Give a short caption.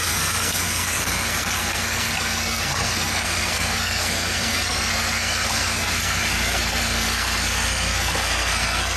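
Automatic push-pull cap assembly machine running: a steady hum from its vibratory bowl feeders under a hissing rattle of plastic caps, with scattered light clicks from the assembly mechanism.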